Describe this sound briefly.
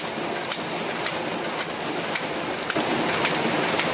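Sheet-fed offset printing press running.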